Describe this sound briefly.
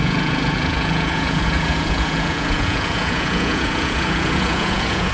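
Motorcycle engine running steadily as the bike rides along a road.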